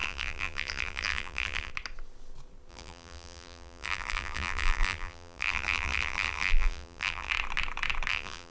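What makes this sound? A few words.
mechanical keyboard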